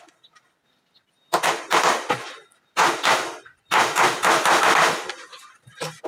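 Hammer driving nails into a wooden sieve frame: three bursts of sharp blows, about three to five a second, beginning about one and a half seconds in, with a few lighter knocks near the end.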